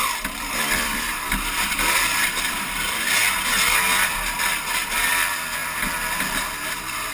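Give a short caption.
Dirt bike engine revving up and down as it is ridden over a rough, rocky trail, picked up by a camera mounted on the bike. Several sharp knocks from the bike striking bumps and rocks.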